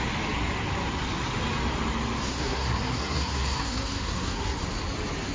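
Steady road traffic noise from vehicles driving along the road.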